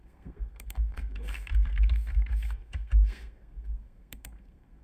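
Typing on a computer keyboard: an irregular run of key clicks with some low knocks on the desk, stopping about four seconds in.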